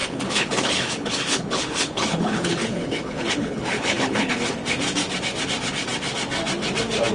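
Rapid, evenly repeated back-and-forth scraping strokes on the engine's metal, cleaning off the stuck remnants of a broken gasket.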